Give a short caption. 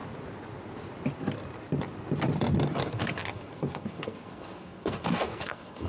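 Scattered knocks and thumps, a few clustered together, as someone steps up into a truck camper through its entry door and moves about on the floor inside.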